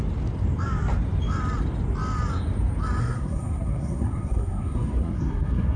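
A crow cawing four times in quick, even succession, starting about half a second in, over a steady low background rumble.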